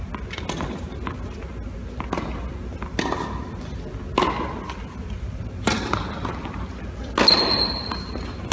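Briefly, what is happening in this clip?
Tennis ball strokes and bounces echoing in a large indoor hall.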